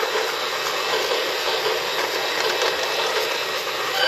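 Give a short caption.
The Lionel 100th Anniversary alarm clock's small toy train running round its plastic track loop, a steady whirring rattle of motor and wheels.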